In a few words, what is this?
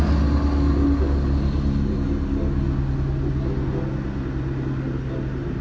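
engine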